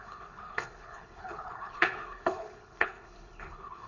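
Spatula knocking and scraping against a cooking pot while fried rice is stirred: about five sharp clacks at uneven intervals, the loudest about two seconds in.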